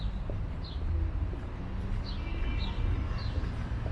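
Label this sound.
bird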